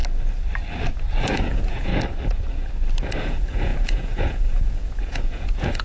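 Muffled water sloshing and scattered knocks and clicks on a camera held underwater in shallow water, over a steady low rumble.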